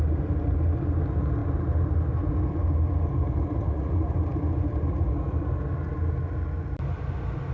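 Coal boiler's retort burner running, eco-pea coal burning in a fan-blown flame: a steady low rumble with a brief dip in level about three-quarters through.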